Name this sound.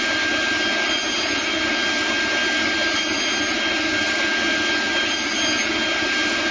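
CNC router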